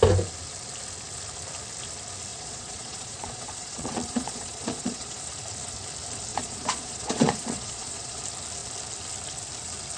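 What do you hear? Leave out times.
Beef and onion rings in sauce sizzling steadily in a pan.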